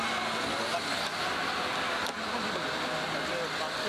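Steady road traffic and car engine noise, with men talking over it.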